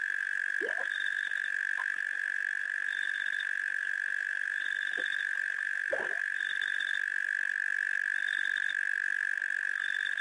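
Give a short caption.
Night chorus of frogs and insects: a steady high-pitched trill that never breaks.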